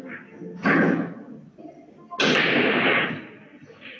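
Loud knocks in a large, echoing room: two sharp impacts about a second and a half apart, each ringing out briefly.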